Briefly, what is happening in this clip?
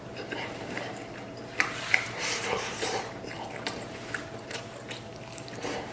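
Eating at close range.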